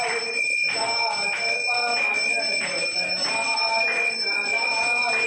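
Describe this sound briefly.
Hindu aarti hymn sung by voices, over a continuous high ringing of temple bells held steady under the singing.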